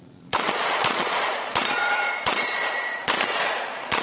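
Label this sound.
pistol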